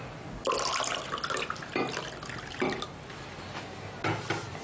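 Water poured from a clear plastic pitcher into a drinking glass, in about five separate glugs and splashes.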